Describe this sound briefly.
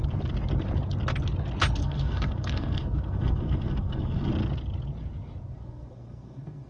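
Car tyres rumbling over cobblestones, heard from inside the cabin, with many sharp rattles and clicks.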